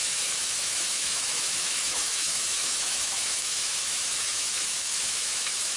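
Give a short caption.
Chopped onions and green chillies frying in hot oil in a clay pot: a steady sizzle, with a steel ladle stirring through them.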